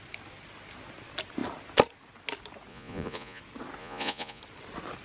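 A string of sharp wooden knocks and cracks from freshly cut thick walnut pieces being split apart and handled, the loudest crack about two seconds in.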